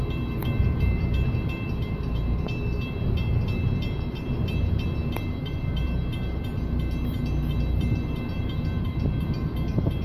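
Boat engines running at idle: a steady low rumble with no change, overlaid by faint steady high tones.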